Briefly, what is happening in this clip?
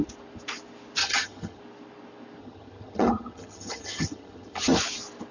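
Handling noises as items are picked up and set down: scattered knocks and rustles.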